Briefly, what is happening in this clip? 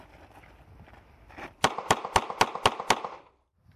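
Semi-automatic pistol fired in quick strings.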